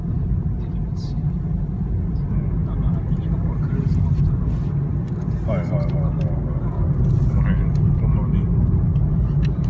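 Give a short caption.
Steady low rumble of engine and road noise inside the cabin of a Mazda Demio XD, a 1.5-litre turbodiesel, while it is driven.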